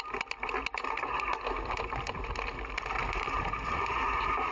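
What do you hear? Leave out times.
Mountain bike riding over loose rocks and gravel on a stony singletrack.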